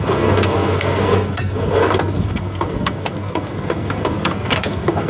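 Hand wrench clicking and clinking against metal while loosening high-pressure oil line fittings on a 7.3 Powerstroke diesel: irregular sharp metallic ticks, with one louder clank about one and a half seconds in, over a low steady hum.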